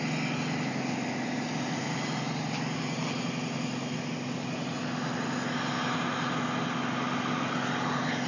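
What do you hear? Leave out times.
A motor vehicle engine running steadily, a constant hum under steady outdoor noise.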